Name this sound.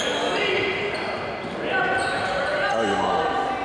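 basketball game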